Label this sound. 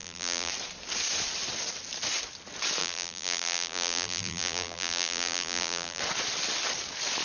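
footsteps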